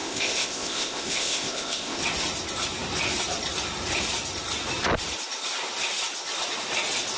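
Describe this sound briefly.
Automatic welded wire mesh machine running, its resistance-welding heads firing in a regular rhythm over a steady hissing mechanical noise as the mesh is fed through.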